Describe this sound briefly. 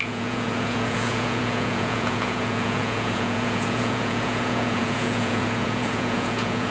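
Steady mechanical hum of running kitchen machinery: a fan-like rush over a low, even drone that does not change.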